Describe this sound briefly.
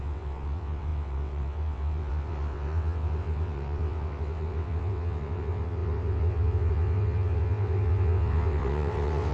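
KiHa 183-1000 series diesel railcars pulling away from a station platform.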